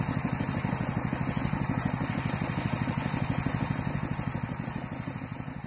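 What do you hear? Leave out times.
Compressed-air paint spray gun hissing steadily as paint is sprayed onto a truck bumper, over a motor running with a fast, even pulse.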